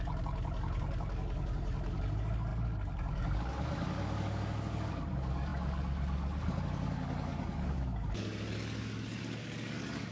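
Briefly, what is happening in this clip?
1977 GMC truck's engine running under load, its revs rising and falling several times, heard from inside the cab.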